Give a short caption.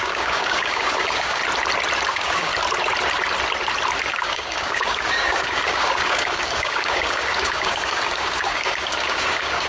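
Small mountain stream running steadily, a continuous trickling and splashing of water over rocks.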